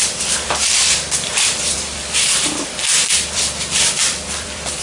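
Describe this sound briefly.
Dry, papery onion skin crackling and rustling as it is peeled off by gloved fingers and a small knife, in a run of short scratchy crackles.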